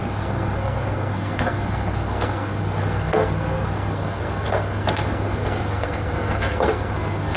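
Rain on a balcony: large drops tick irregularly and sharply, about a dozen times, over a steady hiss of rain and a faint low hum, the loudest drop about three seconds in.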